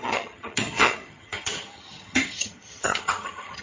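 Sharp metallic clicks and clanks, about ten spread through the four seconds: a steel kadai knocking on a gas stove's pan support, and the clicks of a hand-held spark lighter and a gas knob as the burner is lit.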